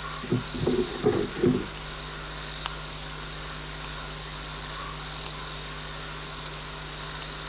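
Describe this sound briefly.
A gecko's feet scratching and scrambling on the mesh netting right over the microphone, in four bouts of close, scratchy rustling.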